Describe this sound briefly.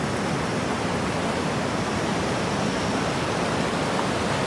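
Shallow rocky river rushing over stones.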